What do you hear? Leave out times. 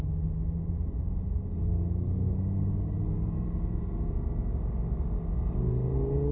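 Audi R8 V10 Plus's V10 engine heard from inside the cabin, running at low revs while rolling down the pit lane.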